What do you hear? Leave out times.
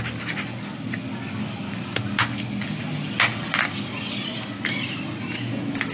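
Cleaver chopping frog meat on a plastic cutting board.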